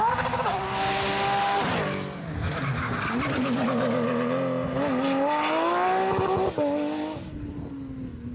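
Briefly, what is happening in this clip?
Porsche 911 GT3 Cup rally car's flat-six engine at full throttle, the revs climbing again and again and dropping sharply at each upshift.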